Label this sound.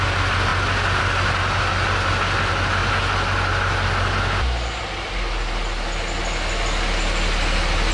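truck engine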